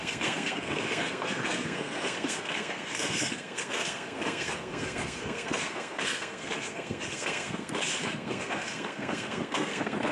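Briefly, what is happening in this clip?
A train passing at close range. Its wheels clatter over rail joints and pointwork in a steady run of clicks over a continuous rumble.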